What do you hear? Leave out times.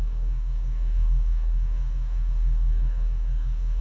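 Steady deep rumbling drone of a horror film's soundtrack.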